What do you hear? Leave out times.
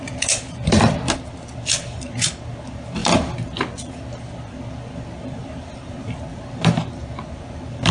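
Sharp clicks and knocks as a hot glue gun and small ribbon pieces are handled over a cutting mat.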